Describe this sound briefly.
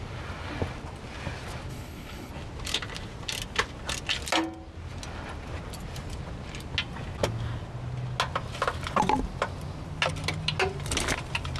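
Hand ratchet clicking in short runs and tools clinking against metal while bolts are worked loose under the car.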